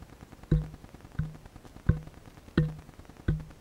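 Light taps on the body of an Earthworks SR117 handheld condenser microphone, heard through the microphone itself as handling noise: six dull thumps, evenly spaced about two-thirds of a second apart, each with a brief low ring. The handling noise is modest, which the tester judges acceptable.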